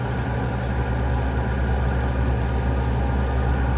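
Steady low background hum with a faint even hiss and no distinct events.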